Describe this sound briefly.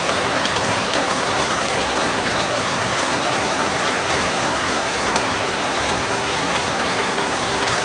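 Steady heavy rain.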